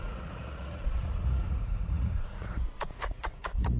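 Suzuki GSX-R 750 K4's inline-four engine running steadily at low revs. About two and a half seconds in, a quick run of sharp clicks begins, about four or five a second.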